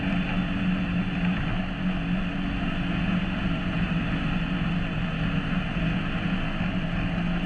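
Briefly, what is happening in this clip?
John Deere X728 garden tractor engine running steadily close up while the tractor drives along with a log held in its front grapple.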